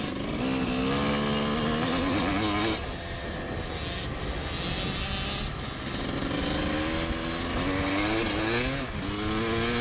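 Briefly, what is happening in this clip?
Motocross bike engine revving up again and again in rising sweeps as it pulls out of turns and down straights, backing off in between.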